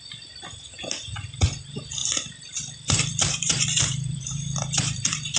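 Soil being scraped and pressed around the base of an eggplant seedling by hand and a small hand hoe: a string of sharp, irregular clicks and scratches, coming thicker from about halfway through.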